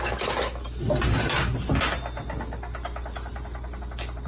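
Kitchen handling sounds as a glass bottle of red wine vinegar is fetched and handled: a few knocks and clatters in the first two seconds, then a quick, even run of faint ticks as its cap is unscrewed, ending in a small click.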